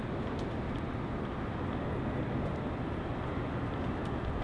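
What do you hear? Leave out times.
Steady low rumble of street traffic.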